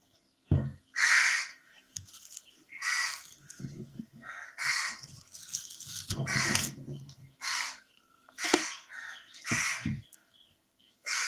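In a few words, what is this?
crow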